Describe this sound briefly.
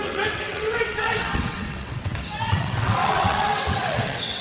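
Live sound of a basketball game on a hardwood court: the ball bouncing and players moving, with scattered shouting voices, echoing in a large gym.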